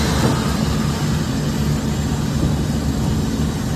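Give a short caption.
Car cabin sound while driving on a highway: a steady engine drone and road rumble.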